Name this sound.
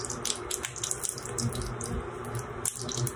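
sizzling oil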